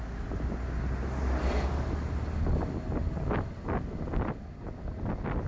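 Wind rushing over the microphone of a camera mounted on the roof of a moving car, over a low road rumble, turning gusty and uneven in the second half.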